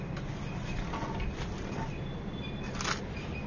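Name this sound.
handloom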